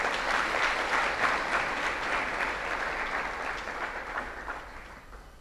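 Audience applauding: a burst of clapping that thins out and dies away about four and a half seconds in.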